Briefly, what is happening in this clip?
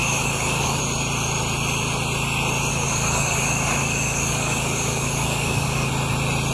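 Pressure washer running steadily: the hiss of the spray gun's wide fan of water hitting metal siding, over a constant low engine drone from the pressure-washing rig, while the cleaning mix is applied before the rinse.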